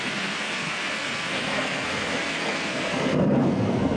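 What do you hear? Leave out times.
Heavy rain falling in a steady hiss during a storm.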